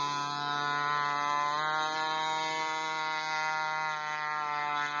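6 HP liquid-cooled Polini pocket-bike race motor, a small two-stroke, running hard as it drives the kayak, a steady high buzz that rises slightly in pitch about two seconds in.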